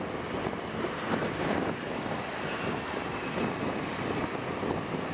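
Steady rushing wind on the microphone of a camera riding on a moving motorbike, with vehicle engine and road noise underneath.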